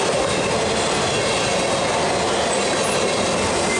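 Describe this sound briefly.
Freight train cars rolling past at speed on the adjacent track.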